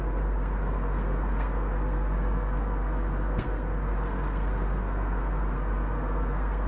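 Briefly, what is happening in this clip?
Steady cabin noise of an Airbus A321neo airliner in flight.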